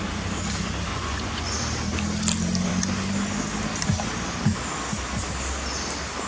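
Forest ambience in a tree canopy: a high chirping and buzzing of insects or birds over a low steady hum, with a few short sharp clicks in the middle.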